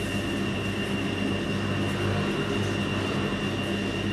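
Ipso WE165 35 lb commercial front-load washer running near the end of its cycle: a steady mechanical drone with a low hum and a faint high whine over it.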